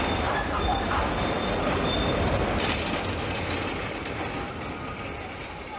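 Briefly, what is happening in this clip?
Articulated street tram passing close by.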